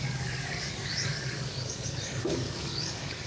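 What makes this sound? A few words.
birds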